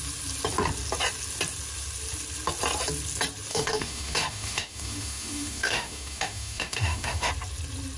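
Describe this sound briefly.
Garlic and onion frying in butter in a stainless steel pot, sizzling, while a metal spoon stirs and clicks against the pot.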